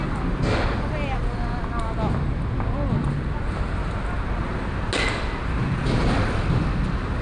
Sec., Fuxing Rd., East Dist., Taichung City - Baseball Batting Field
Baseball Batting Field, Zoom H4n+ Soundman OKM II
Dong District, Taichung City, Taiwan